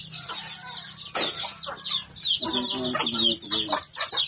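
Backyard chickens clucking, with a busy stream of short, high, falling chirps all through and a few lower calls about two and a half seconds in and near the end.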